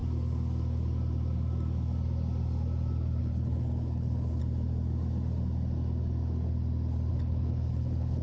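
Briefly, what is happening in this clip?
Cessna 182's piston engine and propeller droning in flight, heard from inside the cabin.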